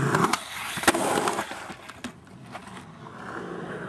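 Skateboard wheels rolling on concrete, with a few sharp clacks of the board, the loudest about a second in. The rolling dies down in the middle and builds again near the end.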